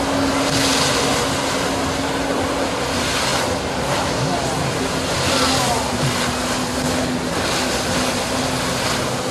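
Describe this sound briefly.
Jet ski engine running steadily at high revs, driving water up the hose to a flyboard, with the hiss and spray of the water jets.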